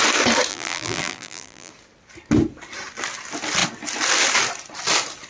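Unstitched suit fabric being unfolded and handled on the floor, rustling and crinkling, with one sharp thump about two seconds in.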